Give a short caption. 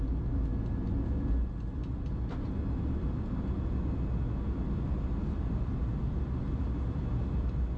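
Airbus A220's Pratt & Whitney PW1500G geared turbofans at takeoff thrust, heard from inside the cabin.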